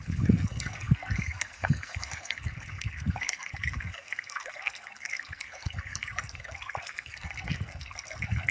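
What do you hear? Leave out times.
A shallow stream babbling steadily over pebbles and stones.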